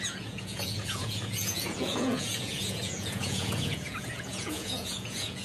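Many caged songbirds chirping and calling at once, a dense overlapping chatter of short calls, over a steady low hum.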